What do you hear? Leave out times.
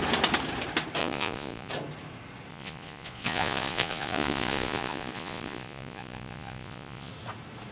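Domestic pigeons cooing.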